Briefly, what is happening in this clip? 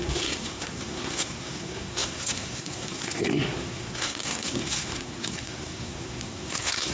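Magnetic tape being pulled by hand out of a VHS cassette.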